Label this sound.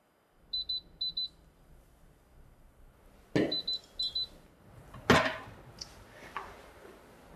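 oven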